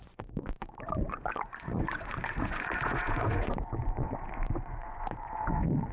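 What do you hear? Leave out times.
Muffled water noise picked up by an action camera held underwater.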